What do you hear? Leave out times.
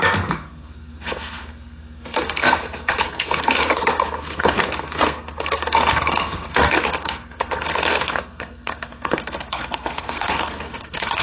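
A clear plastic packaging tray crinkling and rattling under the hands, with several sharp clicks and snaps, as the plastic ties holding an action figure's feet to the tray are cut with a folding utility knife.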